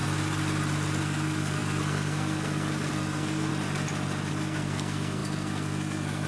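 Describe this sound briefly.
Small Kubota tractor's diesel engine running at a steady, even pitch under load while it pulls cage wheels and a harrow through a flooded rice paddy.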